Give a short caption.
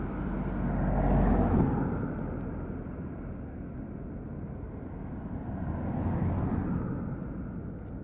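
Jet engine rumble from a Boeing B-52H bomber's eight Pratt & Whitney TF33 turbofans on approach, heard from a distance.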